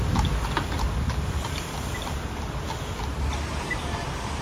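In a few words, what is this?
horse hooves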